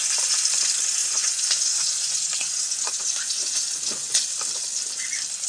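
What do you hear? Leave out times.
Chicken pieces sizzling as they shallow-fry in hot oil in a frying pan.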